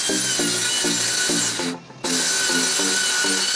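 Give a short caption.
Corded circular saw cutting through a plywood sheet: a loud, steady high whine with the blade rasping through the wood.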